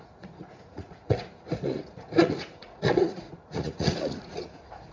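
Short, irregular scrapes and crinkles of a cardboard box and its packaging being handled and worked open by hand.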